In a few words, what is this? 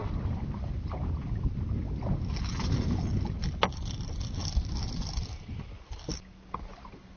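wind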